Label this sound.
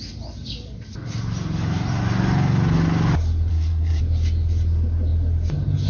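paint roller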